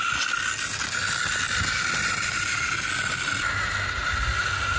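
Remote-control model Swaraj 855 tractor's small electric motor and gearbox running with a steady whine as it drives over loose dirt and sand.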